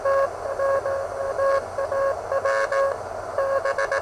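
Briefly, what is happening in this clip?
Morse code (CW) signal heard through a pocket uSDX-clone HF transceiver's speaker: a single tone of about 550 Hz keyed on and off in short and long beeps over a steady hiss of receiver band noise, with scattered brief clicks of static.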